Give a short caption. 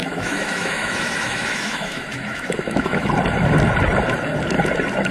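Scuba diver breathing through a regulator underwater.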